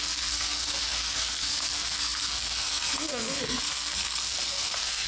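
Hot oil sizzling steadily in a skillet as a folded tortilla fries into a taco shell. The sizzle cuts off shortly before the end.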